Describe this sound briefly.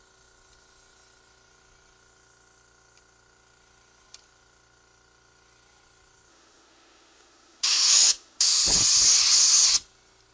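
Compressed-air blow gun blowing out the passages of a disassembled four-barrel carburetor, to clear dirt from its jets and holes.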